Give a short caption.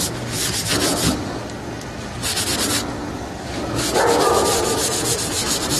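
Quick back-and-forth rubbing strokes by hand over the stained wooden stock of a Glenfield Model 60 .22 rifle.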